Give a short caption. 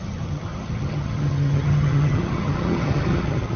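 Wooden bedroom door and its handle being handled.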